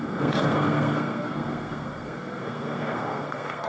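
Golf club striking a ball for a short chip shot off bare ground: one sharp click about half a second in, over steady background murmur.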